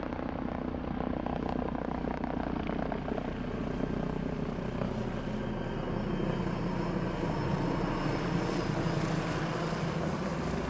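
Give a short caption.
Leonardo AW169 helicopter, its main rotor and twin Pratt & Whitney PW210A turboshaft engines, approaching to land and growing steadily louder as it descends and comes closer.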